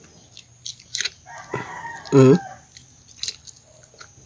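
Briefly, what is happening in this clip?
A few faint clicks and a short grunted 'hm-huh'.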